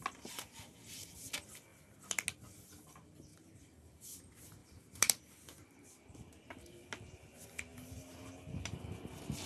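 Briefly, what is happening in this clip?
Long thin rolling pin (oklava) working dough on a wooden board: rubbing with scattered light knocks and clicks.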